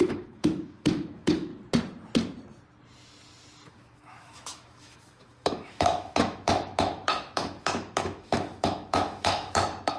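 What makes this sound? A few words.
tapping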